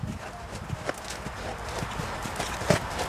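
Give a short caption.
Hoofbeats of a horse cantering on sand arena footing, heard as irregular sharp clicks over a low rumble, as it approaches and takes off over a fence.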